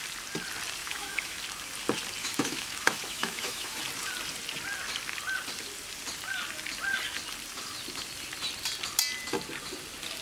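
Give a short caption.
Masala-coated cauliflower deep-frying in hot oil in a wok: a steady sizzle, with occasional clinks and scrapes of a metal slotted spoon and a perforated steel strainer against the pan.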